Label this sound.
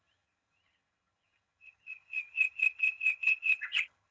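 bird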